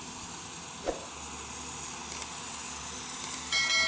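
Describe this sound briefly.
Motor grader's diesel engine running, its speed rising and falling as it works. After a cut, a road roller's diesel engine runs steadily and more quietly.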